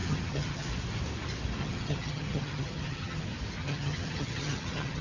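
Freight train of covered hopper cars and gondolas rolling past: a steady low rumble of steel wheels on rail, with faint scattered clicks.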